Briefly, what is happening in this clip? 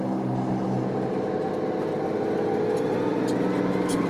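Military vehicle engines running.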